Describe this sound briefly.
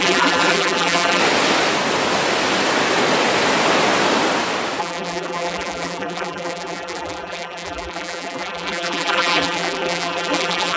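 Ocean surf breaking and washing ashore.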